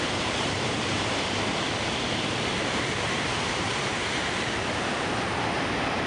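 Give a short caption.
Shinkansen train, an E2 series 1000 set coupled to an E3 series set, passing through a station at high speed without stopping.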